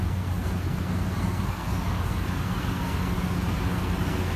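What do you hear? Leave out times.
A motor vehicle's engine running low and steady.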